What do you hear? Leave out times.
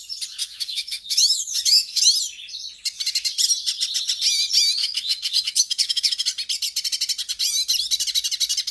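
European goldfinch singing.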